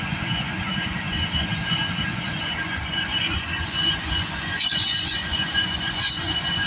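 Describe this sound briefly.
Union Pacific diesel locomotives running in a rail yard.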